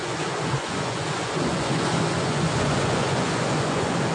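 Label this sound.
ocean waves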